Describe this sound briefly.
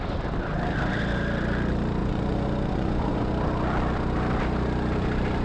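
Go-kart engine running under throttle as the kart laps the track, heard from the driver's seat, with heavy wind buffeting on the microphone.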